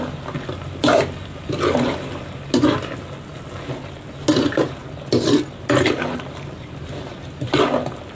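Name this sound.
stirring spatula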